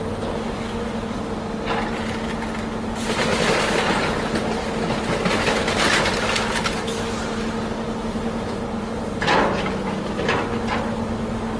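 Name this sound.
excavator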